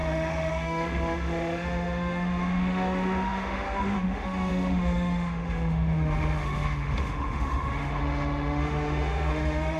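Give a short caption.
Four-cylinder oval race car engine heard from the cockpit, running hard.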